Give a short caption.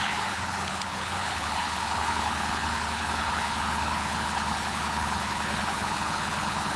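2015 Yamaha Bolt 950's air-cooled V-twin engine starting.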